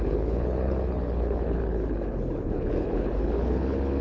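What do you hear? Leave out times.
Paramotor engine and propeller running in flight, with wind rushing over the microphone.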